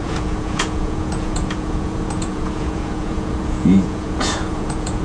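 Scattered computer mouse clicks and keystrokes, about a dozen irregularly spaced sharp clicks, over a faint steady electrical hum.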